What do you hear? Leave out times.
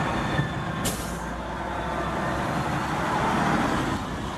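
Diesel semi trucks pulling belly-dump gravel trailers drive past one after another, their engines rumbling.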